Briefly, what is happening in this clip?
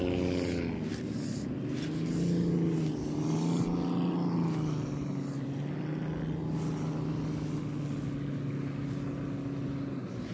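Jet boat engines running past on the river, one after another.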